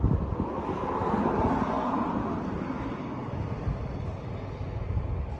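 Background vehicle noise: a rumble swells to its loudest about two seconds in, then eases to a steady rumble.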